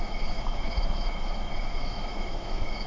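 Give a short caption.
Crickets and other insects chirping steadily, several high pulsing trills layered together, over a low rumble.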